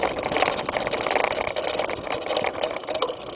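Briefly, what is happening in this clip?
Mountain bike ridden fast over a dirt and grass trail, heard from a handlebar-mounted camera: steady wind rush on the microphone mixed with tyre rumble and a continuous clatter of rattles from the bike over rough ground.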